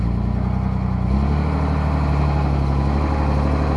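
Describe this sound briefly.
Unimog 419's diesel engine running steadily as the truck drives across the slickrock.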